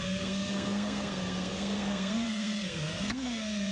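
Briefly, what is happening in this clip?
FPV quadcopter's electric motors and propellers whining steadily, the pitch dipping and rising with the throttle.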